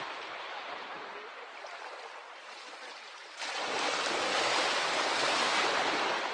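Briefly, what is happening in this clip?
Small Baltic Sea waves breaking and washing up a pebble shore. There are two surges of surf.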